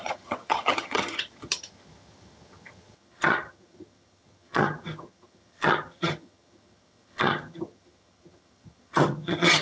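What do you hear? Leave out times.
Chef's knife slicing garlic and onion on a wooden cutting board.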